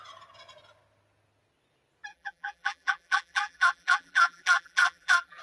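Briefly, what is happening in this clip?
Wild turkey calling.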